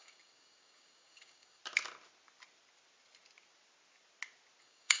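Plastic clicks and cracks as the snap-fit plastic case of an LED ceiling panel's driver is prised open with a small flat screwdriver and by hand: a cluster of cracks about two seconds in and one sharp, loud snap near the end as the latches give way.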